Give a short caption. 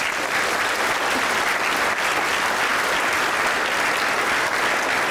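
Large audience applauding, breaking out suddenly and holding steady.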